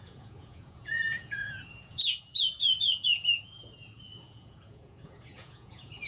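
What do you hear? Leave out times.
Common iora (cipoh) singing vigorously.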